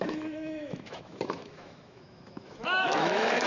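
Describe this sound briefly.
A tennis rally.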